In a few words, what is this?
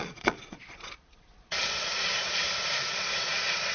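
power tool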